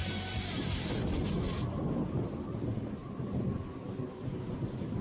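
Thunder rumbling with a rain-like hiss over it; the hiss fades about one and a half seconds in while the low rumble carries on.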